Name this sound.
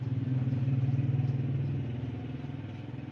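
engine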